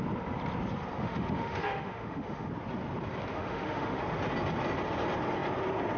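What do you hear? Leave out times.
A low-floor electric tram approaching and passing close by, rumbling over street rails.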